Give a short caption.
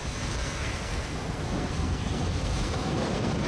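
Ocean surf breaking and washing over a rocky reef edge, with wind buffeting the microphone.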